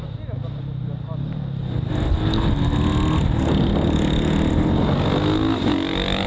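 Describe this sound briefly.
Off-road motorcycle engine running and revving up and down as the bike is ridden.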